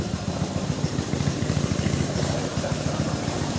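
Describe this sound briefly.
Small engine of a motorized canoe running steadily under way.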